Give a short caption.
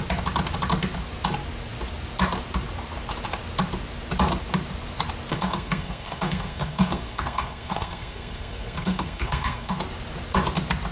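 Computer keyboard typing: quick irregular runs of faint keystroke clicks with short pauses between them.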